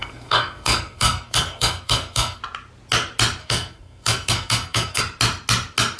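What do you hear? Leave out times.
A hammer tapping a punch to drive the trigger pin out of a Jon Cutter G5800 chainsaw's plastic rear handle.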